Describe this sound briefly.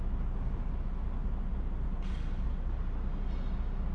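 A heavy vehicle running steadily, a constant low engine drone with road noise, broken by a few short hissing bursts.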